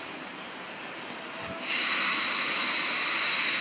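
A reciter's long in-breath into a close microphone: faint room tone, then a steady hiss starting about two seconds in and lasting about two seconds, taken in the pause between chanted phrases of Quran recitation.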